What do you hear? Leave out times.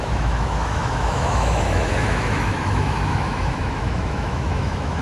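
Steady rumble of city road traffic.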